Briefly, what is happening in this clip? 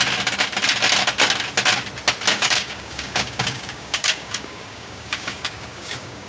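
Smooth white pebbles poured out of a plastic bag, clattering against each other and onto the bare glass floor of an empty aquarium.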